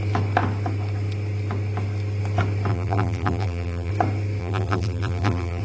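A utensil stirring thick white sauce in an enamel saucepan, knocking and scraping against the pan in irregular clicks a few times a second, over a steady low hum.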